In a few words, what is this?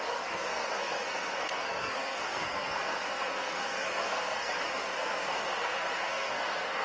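diesel locomotive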